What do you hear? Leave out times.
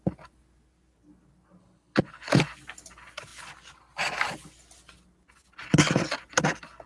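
A few sharp clicks.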